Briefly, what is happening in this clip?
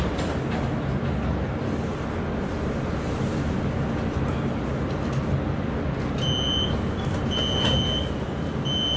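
Duewag B80D light-rail car's traction drive whining down in pitch as the car slows to a stop, over the rumble of the running gear.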